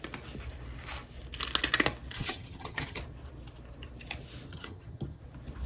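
Paper and plastic rustling and crinkling with short tearing sounds as budget envelopes and sticker labels are handled, loudest in a cluster about one and a half seconds in.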